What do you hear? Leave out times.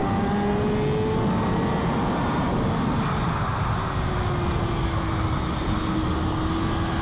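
Kawasaki ZX-6R inline-four sport bike engine running hard at high revs, heard onboard under heavy wind rush.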